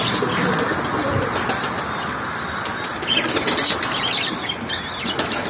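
Pigeons' wings flapping, faint against a steady hiss, with scattered faint clicks.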